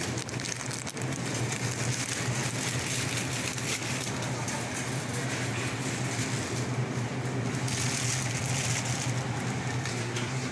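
Supermarket ambience: a steady low hum with a constant rustling hiss over it, from the produce section's refrigerated display cases and the shop around them.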